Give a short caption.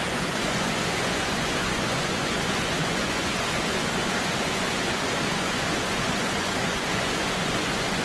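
Large waterfall plunging onto rocks and into the white-water torrent below, a steady, even rush of falling water.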